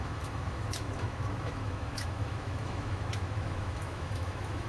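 Eating a salt-and-sake fried chicken wing: chewing and biting, with a few sharp clicks about a second apart, over a steady low hum.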